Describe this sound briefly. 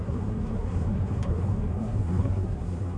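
Car driving along a street, heard from inside the cabin: a steady low rumble of engine and tyres.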